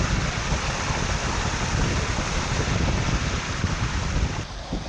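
Small waterfall on a rocky mountain stream rushing steadily, with wind buffeting the microphone; the rush drops back near the end.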